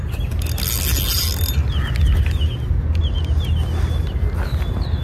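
Spinning reel being cranked to bring in a small hooked fish, with a loud rasping burst about a second in. Wind rumbles on the microphone throughout.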